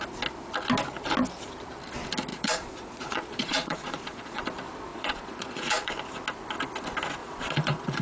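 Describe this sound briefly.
Irregular small metal clicks and clinks, with light wooden knocks, as fingers work a small metal hook latch on a wooden case.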